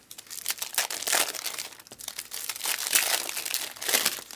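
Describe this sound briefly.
Foil wrappers of Bowman Chrome trading-card packs crinkling and tearing as packs are ripped open one after another, in irregular bursts with brief pauses.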